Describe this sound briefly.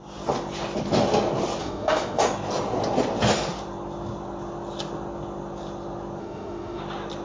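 Metal fork scraping and clinking against a glass bowl as salad is tossed.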